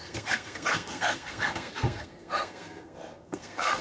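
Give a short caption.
English bull terrier × Patterdale terrier cross panting in short rapid runs, with a few sharp knocks in between.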